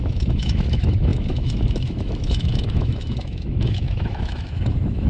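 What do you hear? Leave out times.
Wind buffeting the microphone of a downhill mountain bike's on-board camera, over a steady run of clicks and rattles from the bike and its tyres on rough, dry dirt.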